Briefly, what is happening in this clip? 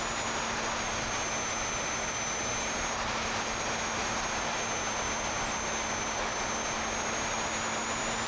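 Onboard sound of a Parkzone F4F Wildcat RC plane in flight: the electric motor and propeller hum steadily under a rush of wind over the taped-on camera. A thin high whine rides on top.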